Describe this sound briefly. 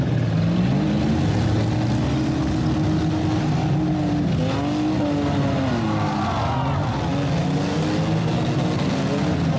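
Several demolition-derby trucks and vans revving their engines at once, the engine pitches rising and falling over one another as the vehicles accelerate and back off, with a few knocks of impacts.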